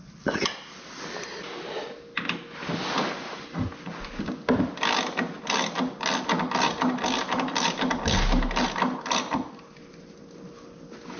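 Socket ratchet wrench clicking in quick runs as it is swung back and forth on a bolt, from about four and a half seconds in until near the end. Before it come lighter scattered tool clicks and handling noises.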